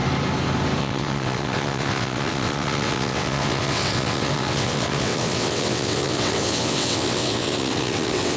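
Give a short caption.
Diesel-electric freight locomotives passing under load with a steady, deep engine drone.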